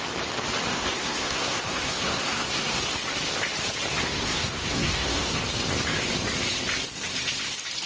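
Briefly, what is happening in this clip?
Heavy rain pouring steadily onto paved ground and walls, with low rumbles of thunder.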